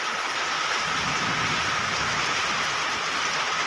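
Rain falling steadily on corrugated metal roofs, an even hiss with no breaks.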